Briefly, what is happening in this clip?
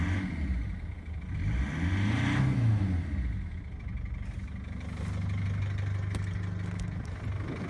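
Mercedes W210 2.2 CDI four-cylinder common-rail diesel started from cold.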